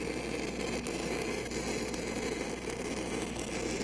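Stick-welding arc of a 6010 downhill rod running the root pass on a pipe joint: a steady, dense crackling hiss.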